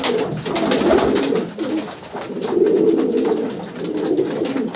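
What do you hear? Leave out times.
Many domestic pigeons cooing over one another without a break in a small loft. Several short flurries of wing-flapping are heard a few times.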